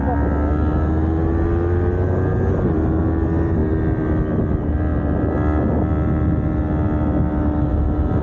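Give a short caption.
Kawasaki Ninja 250R's parallel-twin engine running under way, heard from the rider's seat.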